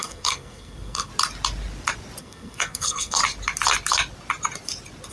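Small spoon stirring a thick green cosmetic paste in a small cup: faint, irregular clicks and wet scrapes against the cup's sides as the paste is worked with water until it turns creamy.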